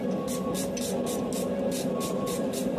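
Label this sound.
wire brush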